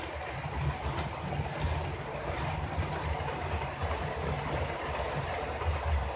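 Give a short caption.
HO scale model electric trainset running past, a steady motor whir and wheel-on-rail running noise with faint irregular clicks as the cars cross the track joints and points.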